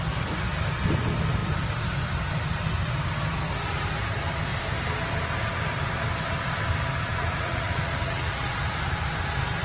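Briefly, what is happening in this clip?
Sawmill headrig running: log carriage and saw working a log into a cant, a loud steady rumble with hiss throughout.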